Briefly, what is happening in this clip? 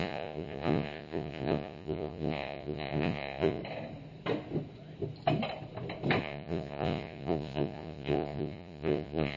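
Rail-mounted bobsled (alpine coaster sled) running along its steel tube rails, its wheels giving a rapid rattling clatter.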